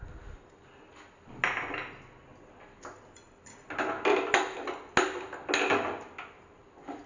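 An aluminium saucepan clinking and knocking on a steel gas stove as kitchen utensils are handled: a few separate clinks with some ringing, then a busier run of knocks. A single sharp click comes about five seconds in.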